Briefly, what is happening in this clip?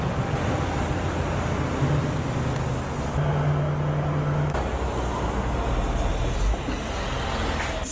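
City street traffic: cars and trucks running and passing.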